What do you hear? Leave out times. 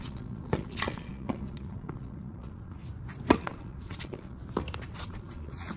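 Tennis rally.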